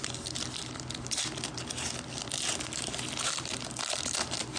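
Clear plastic cello wrapper of a pack of trading cards crinkling and tearing as it is pulled open by hand, in irregular crackles, loudest about one and a half seconds in and again near the end.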